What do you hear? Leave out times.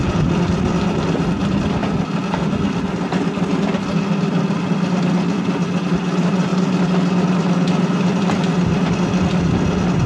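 Miniature railway shunter's engine running at a steady, unchanging pitch, heard close up from the driver's position, with a low rumble beneath it.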